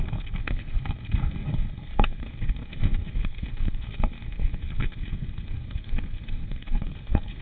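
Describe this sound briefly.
A runner's footsteps on a dirt and stony forest trail.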